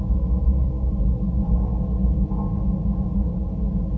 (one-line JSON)
{"title": "Rytmečio g., Karkiškės, Lithuania - Water tower support cable", "date": "2020-05-01 11:00:00", "description": "Dual contact microphone recording of a long water tower support cable. Wind, ambience and occasional traffic sounds are droning and reverberating along the cable.", "latitude": "54.88", "longitude": "23.83", "altitude": "75", "timezone": "Europe/Vilnius"}